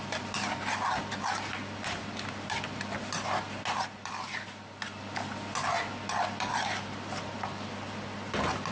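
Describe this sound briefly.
A utensil stirring thick spinach-and-meat curry in a metal frying pan, with irregular clinks and scrapes against the pan. A steady low hum runs underneath.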